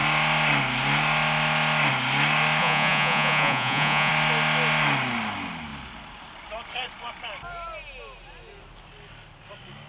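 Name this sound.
car engine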